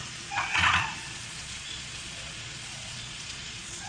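Corn, capsicum and cabbage sizzling gently in a non-stick frying pan, with a couple of short rustling knocks about half a second in as paneer settles onto the vegetables.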